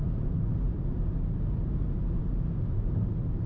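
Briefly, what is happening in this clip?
Cabin noise of a BMW X2 xDrive20i at Autobahn speed, around 180 to 217 km/h: a steady rush of wind and tyre noise over the drone of its 2.0-litre turbocharged four-cylinder engine under load.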